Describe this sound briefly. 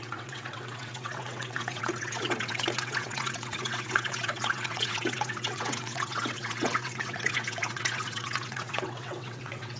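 Water splashing and trickling through an aquarium's overflow box and drain plumbing, over a steady low hum from the return pumps.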